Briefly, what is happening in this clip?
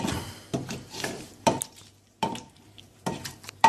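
Wooden pestle pounding wet ingredients (lime, tomatoes, long beans, sugar) in a clay som tam mortar: about a dozen irregularly spaced knocks, each with a short ring.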